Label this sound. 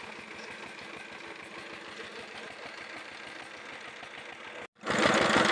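engine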